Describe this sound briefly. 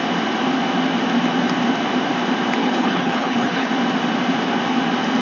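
Steady background noise: an even hiss with a low hum and a faint high whine.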